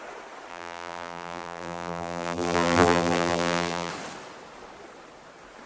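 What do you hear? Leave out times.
Sea waves washing in.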